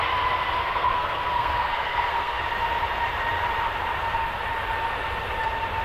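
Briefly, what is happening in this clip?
Rolls-Royce Trent 700 turbofans of an Airbus A330-243 on its landing roll-out: a steady, loud jet rumble with a whine that slowly falls in pitch as the engines spool down.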